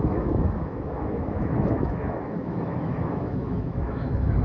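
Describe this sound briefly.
A Southwest Airlines Boeing 737 jet airliner passing overhead.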